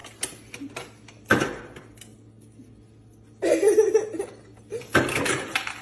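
A puppy's paws and nose clicking and clattering against the plastic paddle of a refrigerator's door water-and-ice dispenser. There are scattered clicks and several short bursts of rattling, the loudest near the middle and towards the end.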